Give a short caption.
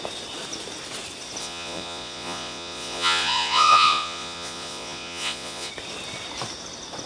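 Dawn forest birdsong: many small birds chirping over a steady high insect drone.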